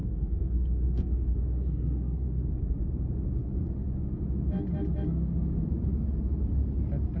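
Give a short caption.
Steady low road and engine rumble of a car cruising on a highway, heard from inside the cabin.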